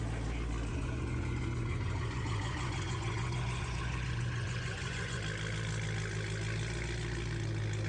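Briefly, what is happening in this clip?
Dodge Challenger SRT Hellcat's supercharged V8 idling steadily, with a meaty exhaust note.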